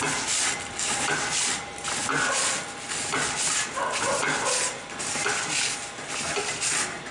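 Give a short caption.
Wide steel band saw blade being worked by hand on a metal bench.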